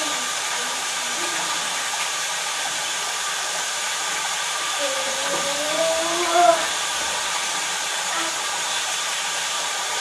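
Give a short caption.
Bath tap running into the tub, filling the bath with a steady rushing hiss.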